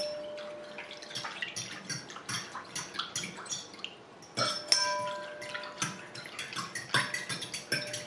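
Metal spoon stirring warm milk, sugar and yeast in a glass bowl, clinking rapidly against the glass with the liquid swishing. A couple of harder knocks, about four and a half seconds in and again near seven and a half, leave the bowl ringing briefly.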